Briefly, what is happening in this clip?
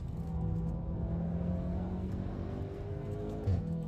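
Tuned VW Golf 7.5 R's turbocharged 2.0-litre four-cylinder driven hard. The engine note climbs with the revs and drops suddenly at quick DSG upshifts, several times over, with short sharp cracks now and then.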